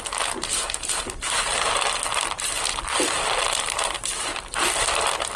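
A hand mixing a heap of chickpeas on a ceramic plate: a continuous rustle of the peas rolling and clicking against each other and the plate.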